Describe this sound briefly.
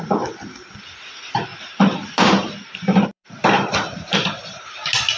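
Irregular clicks and knocks of a screwdriver and hand tools against a washing machine's plastic base as its screws are taken out.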